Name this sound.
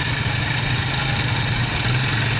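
ATV engine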